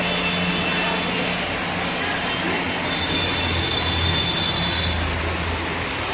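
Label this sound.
background noise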